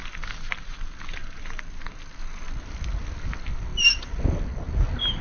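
Bicycle coasting downhill, heard from the bike: wind rumbling on the microphone and tyres running on cracked asphalt, with small rattles and a brief high squeak about four seconds in.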